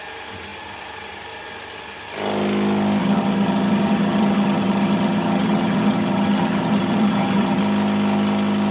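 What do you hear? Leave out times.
Milling machine spindle running a homemade two-insert carbide cutter against cold-rolled steel: a steady machine hum with tones and a few sharp clicks.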